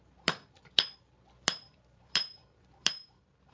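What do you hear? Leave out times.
Hand hammer forging a red-hot steel meat-cleaver blank on an anvil.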